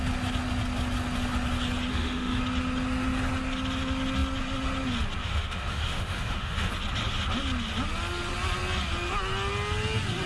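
Sport motorcycle at highway speed with heavy wind rush on the microphone. The engine holds a steady note, drops off about five seconds in, then climbs again in several stepped rises as the rider accelerates through the gears.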